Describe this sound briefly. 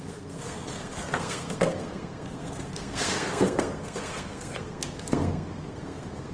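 A cardboard shipping box being unpacked: a utility knife cutting the packing tape, the flaps pulled open, and crumpled brown kraft packing paper rustling as it is pulled out.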